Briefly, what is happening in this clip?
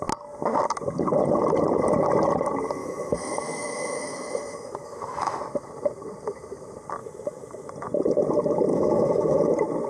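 Scuba diver breathing underwater through an open-circuit regulator.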